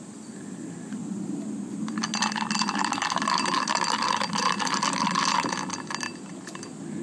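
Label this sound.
soda pouring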